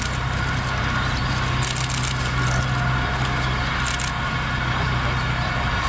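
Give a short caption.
Steady low rumble of distant traffic.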